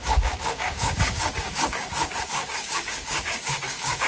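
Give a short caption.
Hand saw cutting through dead wood in steady back-and-forth strokes, faint at a distance.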